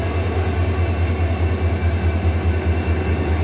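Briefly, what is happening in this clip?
Indian Railways WDG4D diesel locomotive running light past on a trial.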